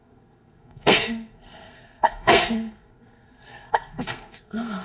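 A woman sneezing twice, about a second and a half apart, each sneeze a sharp burst ending in a short voiced tail. A few quieter breathy sounds follow near the end.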